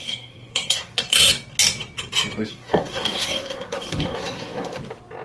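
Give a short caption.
A quick series of sharp metallic clicks and clinks.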